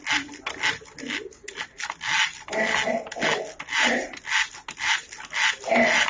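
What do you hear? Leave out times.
Hand whisk beating an egg in a plastic bowl.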